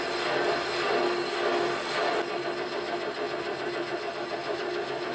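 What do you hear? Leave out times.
Metal lathe turning in reverse while a parting tool cuts fin grooves into a cast iron cylinder: a steady machine hum with the noise of the cut, smooth and free of chatter now that the vibration has gone.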